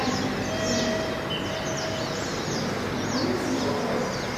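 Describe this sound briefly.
A flock of small birds chirping continuously: a dense chatter of many short, quick falling chirps, with steady background noise beneath.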